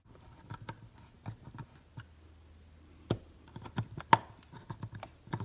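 Scattered light clicks and taps as a plastic switch cover plate and its screws are handled and fitted with a screwdriver, the sharpest click about four seconds in.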